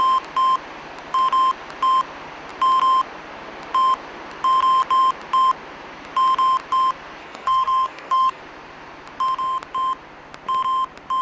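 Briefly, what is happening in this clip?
Mobile phone keypad beeping as a text message is typed. Short beeps of a single tone come in irregular runs of one to several key presses.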